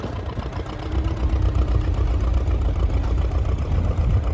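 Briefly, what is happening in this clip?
Vintage tractor engine running steadily.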